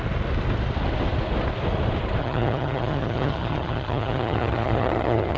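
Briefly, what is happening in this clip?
Steady rush of wind buffeting the microphone of a camera mounted on a drift trike speeding downhill, mixed with the rumble of its wheels on wet asphalt.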